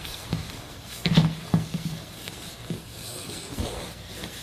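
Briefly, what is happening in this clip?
A cat scrambling about under a quilted blanket on a laminate floor: irregular pattering and scuffing of paws with light knocks.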